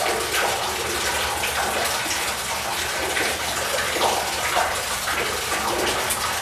Hutnicza, Siemianowice Śląskie, Polen - sewer, water flow
former area of Huta Laura (Laurahütte), a huge steel and mining industry complex, which existed here for over 150y. Water flowing in sewer, in front of one of the remaining abandoned buildings.
(Sony PCM D50, DPA4060)